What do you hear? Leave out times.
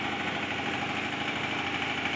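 Kubota diesel generator set running steadily.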